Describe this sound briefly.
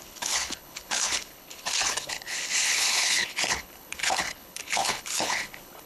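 Kitchen knife chopping food on a cutting board: a steady run of sharp knocks, at times quickening into fast strokes, broken by a few short pauses.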